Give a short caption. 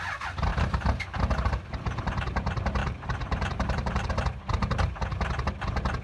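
2001 Dodge Ram's 24-valve Cummins inline-six diesel running rough and clattering after a cold start at 12 degrees without a block heater.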